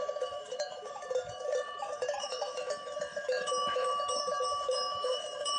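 Livestock bells on a grazing flock of sheep and goats ringing and clanking irregularly, several bells overlapping.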